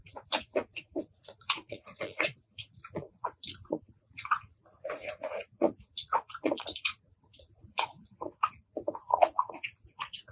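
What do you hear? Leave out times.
Close-miked chewing and biting of boiled blood cockles: a dense, irregular run of short mouth clicks and smacks.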